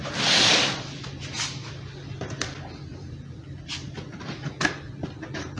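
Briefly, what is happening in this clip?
Folding knife slicing through packing tape along the seams of a cardboard box, in irregular scraping strokes with sharp clicks and rustling as the cardboard is handled.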